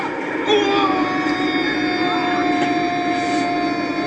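A TV football commentator's long goal cry from the match broadcast playing in the room: a single note held for about three seconds, starting about a second in, over the broadcast's background noise.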